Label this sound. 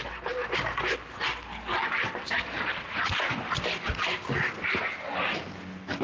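whiteboard wiping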